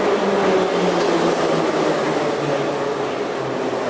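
Metrowagonmash 81-717/714 metro train cars running past close by, slowing as the train pulls into the station. Loud wheel and running noise under a motor whine that falls slowly in pitch.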